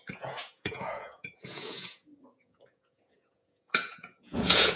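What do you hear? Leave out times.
Eating sounds: a metal fork clinking against a dish several times, mixed with short, sharp breaths from someone burning from very spicy food.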